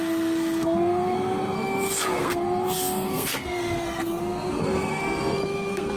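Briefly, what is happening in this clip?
1993 Numatic Henry vacuum cleaner switched on.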